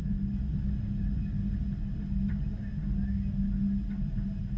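Washing machine drum turning with a load of clothes, heard from inside the drum: a steady low rumble and motor hum, with faint clicks now and then.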